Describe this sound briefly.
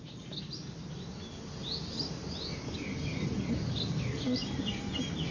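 Many short, high-pitched chirps and squeaks, some in quick runs, over a steady low background rumble.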